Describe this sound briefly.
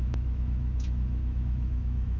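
The crane's diesel engine running steadily, heard from inside the operator's cab.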